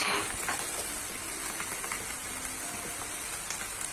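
Içli köfte filling of onions and parsley frying gently in a pan: a steady soft sizzle with small crackles. A short loud scrape comes right at the start.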